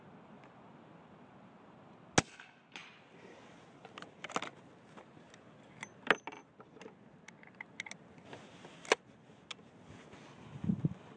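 Suppressed shots from a T/C Contender short-barreled rifle firing 125-grain .38 Special through a Bowers VERS-9S suppressor: three sharp cracks, about four and then three seconds apart. Between them come smaller clicks and knocks, and a dull thump near the end.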